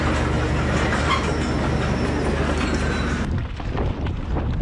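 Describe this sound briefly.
Heavy tracked military vehicle running nearby: a steady low engine hum with clattering track noise.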